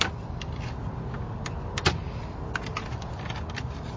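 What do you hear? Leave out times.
Small plastic clicks, taps and scrapes as a pocket knife and fingers pry a 2005 Chevy Silverado's headlight switch assembly out of its dash clips, over a steady low hum.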